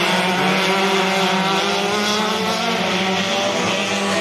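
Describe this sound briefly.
Race car engine running with a loud, steady engine note that wavers slightly in pitch.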